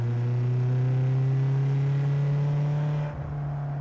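Lotus Elise's Toyota four-cylinder engine and exhaust pulling hard, the note rising steadily, then a short dip about three seconds in as the gear changes, after which it carries on lower. The exhaust has a throaty, crunchy note that the presenter believes comes from a non-standard exhaust.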